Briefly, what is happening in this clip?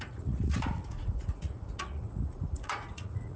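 Scattered clicks and rattles of battery-tester spring clamps and their cables being handled and clipped onto car battery terminals, over a low background rumble.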